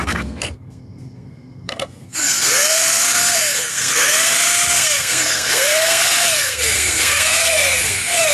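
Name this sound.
cordless drill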